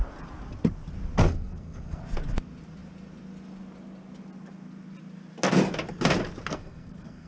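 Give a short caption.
Knocks and clunks of a minivan's front door and of bent scrap sheet-metal siding panels being shifted inside the van, over a steady low hum.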